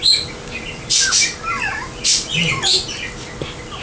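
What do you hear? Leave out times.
Whippet puppies nursing, making many short high squeaks and clicks at an irregular pace, with a few thin falling whimpers.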